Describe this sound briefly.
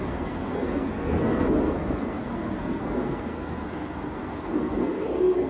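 KiHa 40 diesel railcar pulling out of the station.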